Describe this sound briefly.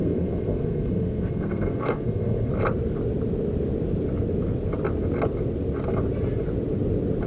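Zebra dove cooing.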